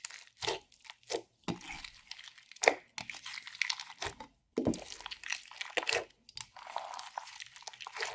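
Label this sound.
slime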